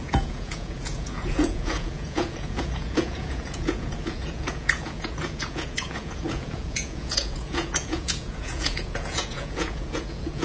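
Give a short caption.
Close-miked eating: chopsticks clicking and scraping against a ceramic rice bowl and plate.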